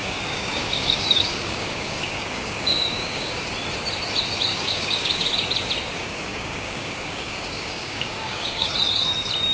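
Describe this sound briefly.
Birds singing outdoors.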